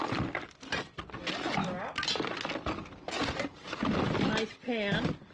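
Papers and small items being rummaged through in a cardboard box: a busy run of rustling, crinkling and light knocks, with a short voice sound about four and a half seconds in.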